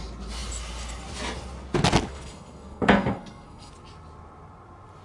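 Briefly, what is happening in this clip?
Metal engine parts clinking, knocking and scraping as a small single-cylinder ATV engine is reassembled by hand on a workbench, with several louder knocks spread through.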